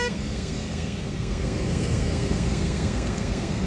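A short vehicle horn toot right at the start, then the steady low rumble of a car driving, heard from inside the car's cabin.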